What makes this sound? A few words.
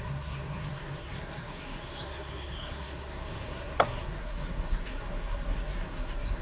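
bird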